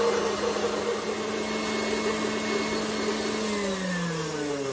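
KitchenAid stand mixer running on high, its wire whip beating egg whites in a stainless steel bowl: a steady motor hum that drops in pitch over the last second or so as the mixer slows down.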